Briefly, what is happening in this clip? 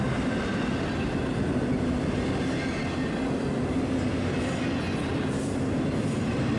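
Double-stack intermodal well cars of a long freight train rolling past slowly: a steady rolling noise with wheels squealing in thin high tones, and occasional clicks from the wheels.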